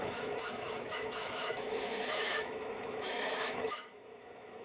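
Bench disc sander running with a steady motor hum while a small brass corner bracket is pressed against the sanding disc, making a harsh grinding rasp in several short bouts. The grinding stops about four seconds in and the motor runs on.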